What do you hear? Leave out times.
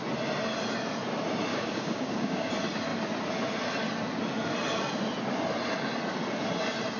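Intermodal freight cars of a Florida East Coast Railway train rolling steadily past: a loud continuous rumble of steel wheels on rail with irregular clicking and clattering over the rail joints, and a faint steady high tone over it.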